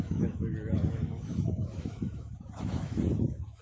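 A man's voice calls out briefly near the start, over an irregular low rumble of noise on the microphone.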